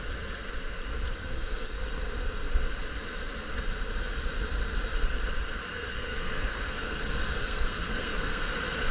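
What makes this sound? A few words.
river rapid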